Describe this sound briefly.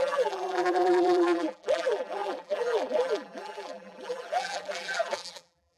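Makita cordless drill turning a 70 mm hole saw through a carbon fibre tunnel-top panel backed by a wooden board. The motor whine rises and falls as the trigger is eased on and off, over the hiss of the cut.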